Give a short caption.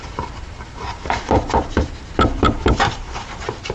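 Crafting handling noise: irregular taps, knocks and rubbing as glued paper is pressed and smoothed against the inner wall of a box with a flat smoothing tool.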